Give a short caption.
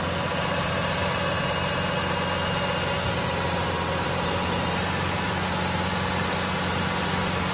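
Case IH Magnum tractor's diesel engine running steadily under load while it drives the grain cart's unloading auger, as corn pours into a semi trailer.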